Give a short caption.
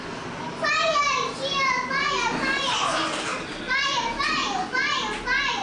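A young child talking in a high voice, in quick short phrases, with no engine or other machine sound.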